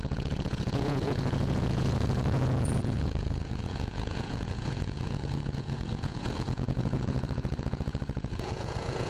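Royal Enfield Classic 350's single-cylinder engine running steadily under way, a rapid even thump.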